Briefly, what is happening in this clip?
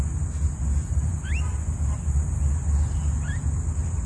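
Scattered short rising bird chirps over a steady high-pitched insect drone and a low rumble.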